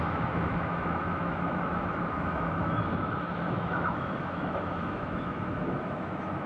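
JR Shikoku 2700 series diesel limited express pulling away, its diesel engines running with a steady drone that eases slightly as the train recedes.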